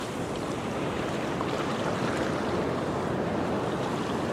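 Ocean surf: waves breaking and washing in shallow water, a steady rush of water noise.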